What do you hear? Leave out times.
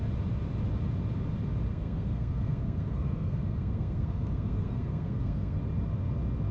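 Cabin noise inside an Embraer E195 airliner in flight on its descent: a steady deep rumble of the twin turbofan engines and rushing air.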